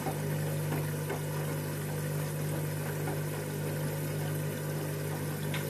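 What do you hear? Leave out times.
Candy front-loading washing machine taking in water for its next fill: a steady rush of water with a mains hum from the machine while the drum turns the laundry.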